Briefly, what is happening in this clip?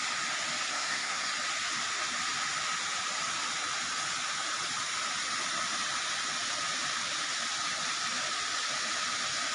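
Waterfall pouring over bare rock slabs, a steady unbroken rush of water, with a steady high tone running through it.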